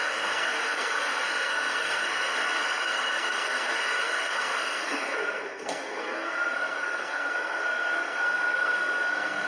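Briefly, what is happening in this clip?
Deckel FP3 milling machine running with a steady gear whine.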